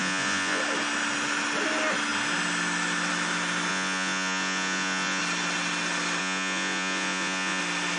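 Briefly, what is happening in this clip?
Bosch Colt trim router on an OX CNC machine running steadily at high speed, its 1/32-inch single-flute bit cutting into foam board: a constant motor whine with hiss.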